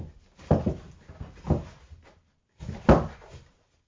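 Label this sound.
thud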